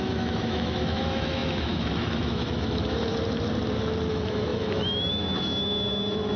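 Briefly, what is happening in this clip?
A pack of open-wheel dirt-track race cars (sprint cars, midgets and mini sprints) running a slow pace lap, many engines sounding at once.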